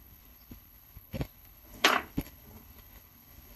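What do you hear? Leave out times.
Metallic clinks of brass 9mm cartridge cases and reloading tools being handled.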